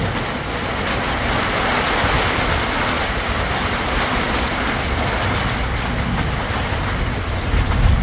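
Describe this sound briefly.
Rainstorm with strong wind gusts rushing through the trees, a steady hiss of rain and leaves.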